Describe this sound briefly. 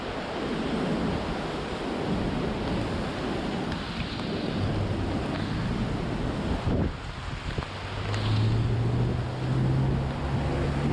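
Strong gusting tropical-storm wind buffeting the microphone, with rain.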